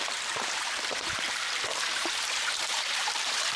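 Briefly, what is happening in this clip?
Small rocky stream trickling and splashing over stones, a steady rushing of water.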